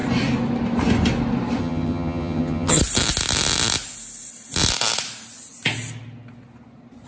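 MIG welder arc crackling as it fills a hole in thin sheet steel backed by a flattened copper pipe: one burst of about a second, then a short second burst about two seconds later. The welder is an Eastwood MIG 135.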